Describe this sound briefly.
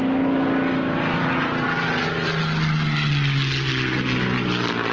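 An aircraft flying past.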